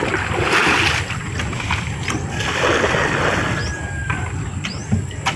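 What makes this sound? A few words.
water splashing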